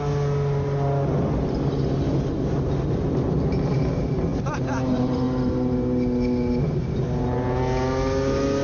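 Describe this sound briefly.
BMW E46 M3's S54 straight-six heard from inside the cabin while driving.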